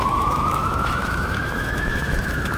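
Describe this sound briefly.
Emergency vehicle siren wailing in a slow rise and fall.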